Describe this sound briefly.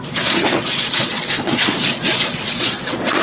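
Plastic packaging being unwrapped by hand: a plastic mailer pouch and bubble wrap crinkling and tearing in an irregular run of crackles and rustles.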